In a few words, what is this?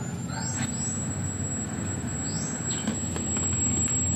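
bird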